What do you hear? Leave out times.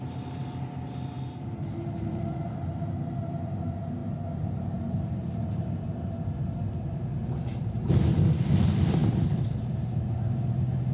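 Interior of an MAN NL283 Lion's City diesel city bus moving off and driving, its engine and drivetrain running under load.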